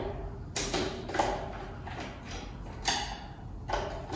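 Screwdriver loosening the terminal screws of a plastic wall socket and the wires being freed: a few irregular small clicks and scrapes.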